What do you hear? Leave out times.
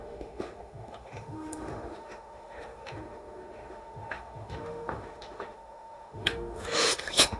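Close-miked chewing of orange segments, with small wet mouth clicks and smacks.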